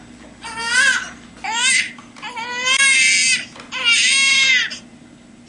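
Infant crying: three short wails, then two longer drawn-out ones, stopping about four and a half seconds in.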